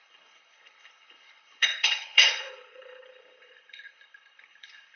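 Metal fork set down on a ceramic dinner plate: three sharp clinks about two seconds in, followed by a short ring, with faint scrapes of cutlery on the plate before it.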